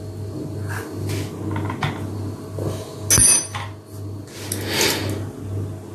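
Metal spoons working soft cream cheese: quiet scraping in a stainless steel bowl and against a silicone mould, with one sharp metal clink about halfway through.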